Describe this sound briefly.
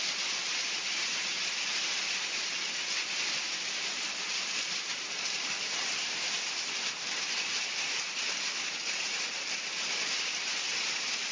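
Heavy rain and hail beating on a shed roof: a loud, steady rush made of countless small hits.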